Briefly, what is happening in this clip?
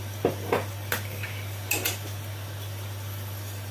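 Kitchen dishes and utensils clinking and knocking.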